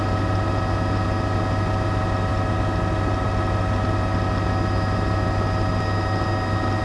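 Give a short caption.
Steady helicopter cabin noise: a constant low drone with several steady whining tones above it and a hiss, unchanging throughout.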